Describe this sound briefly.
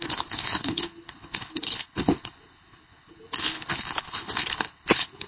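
Small plastic zipper bag crinkling and rustling as it is handled, in short bursts with light clicks and taps.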